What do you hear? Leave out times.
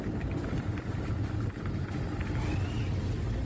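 Steady low rumble of a car's engine and road noise heard from inside the cabin while driving.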